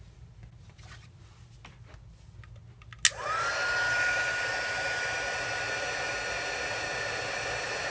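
Craft heat gun switched on with a click about three seconds in, its motor whine rising quickly and then holding steady under the rush of hot air, as it melts embossing powder on a stamped paper flower.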